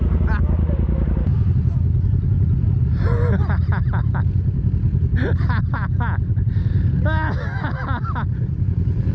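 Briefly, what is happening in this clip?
Dirt bike and side-by-side engines idling steadily.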